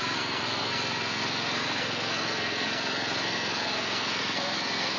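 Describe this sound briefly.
A loud, steady mechanical drone with a buzzing hum, even and unbroken.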